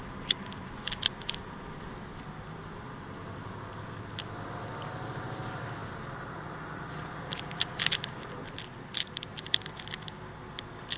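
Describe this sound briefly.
Mercedes-Benz Citaro C2 city bus engine idling with a steady low hum while the bus stands still, with scattered sharp clicks on top at irregular intervals.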